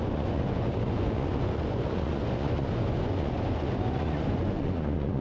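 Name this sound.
car engine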